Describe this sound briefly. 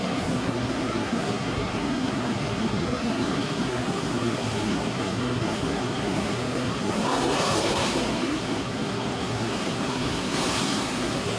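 Steady hum of running machinery, an even whir with a low held drone.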